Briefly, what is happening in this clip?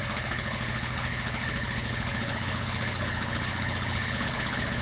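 Motorcycle engine running at low revs and idling.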